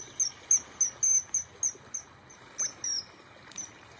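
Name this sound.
animal chirps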